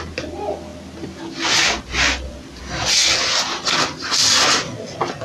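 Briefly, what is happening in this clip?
A pencil drawing a series of scratchy strokes along a metal ruler on kraft paper, with the paper rustling as the ruler is shifted.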